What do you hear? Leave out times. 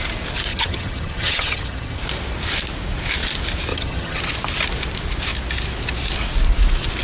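Footsteps through dry undergrowth: irregular crackling and rustling of dry leaves and twigs.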